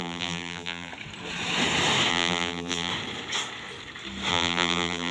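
Mitsubishi Fuso dump truck running with its bed tipped up, unloading a load of rubble, under a loud rushing noise that swells and eases.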